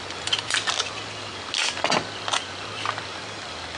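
Foam-board model jet and clear tape being handled on a work table: a string of short clicks and crackles, the loudest two close together about one and a half seconds in.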